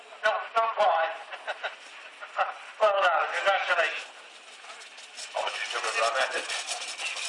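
Speech: a man's voice talking in short stretches, the words not made out, with quieter gaps between them.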